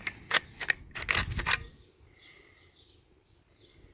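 Metallic clicks and knocks of a Mendoza .22 bolt-action rifle's bolt being opened and drawn out of the receiver, about half a dozen sharp clicks over two seconds.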